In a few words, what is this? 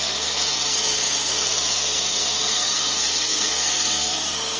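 belt grinder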